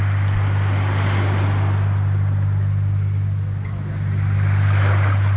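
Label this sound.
sea waves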